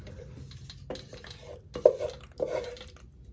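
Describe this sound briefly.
Wooden spoon knocking and scraping against the inside of a metal pot with a speckled coating as cooked shell pasta is scooped out onto a ceramic plate.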